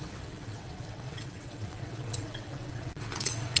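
Steady low rumble of a lit gas burner under a wok of simmering soup, with a few light clicks of cooking utensils against the metal wok in the second half.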